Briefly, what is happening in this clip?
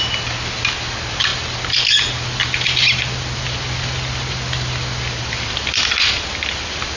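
Shotgun being reloaded between shots: sharp metallic clacks of the action and small clinks of shells being handled.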